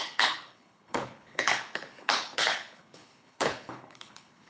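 Snap-lock clip lids being pressed and clipped shut on glass meal prep containers: a run of about eight sharp clicks and snaps over the first four seconds, with a few lighter ticks after.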